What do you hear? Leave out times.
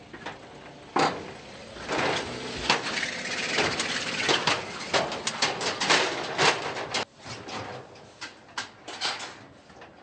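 A smart fortwo driving up the steel ramps of a car-transporter trailer, the metal ramp plates knocking and clanking under its tyres. A couple of sharp knocks come first.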